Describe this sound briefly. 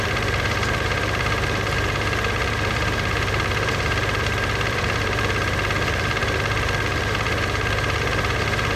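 A steady, unchanging hum with hiss, with no distinct events.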